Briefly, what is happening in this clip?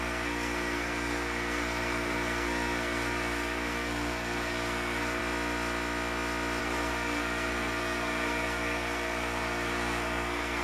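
A steady, unchanging machine hum, as of a small motor running.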